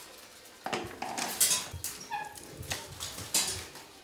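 Thin strips of split cane (rattan) clicking, scraping and rustling against each other as they are handled. There is a string of sharp clatters starting about a second in.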